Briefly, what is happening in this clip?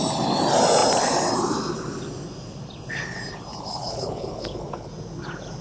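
A 40 mm 12-blade electric ducted fan spooling up to full throttle.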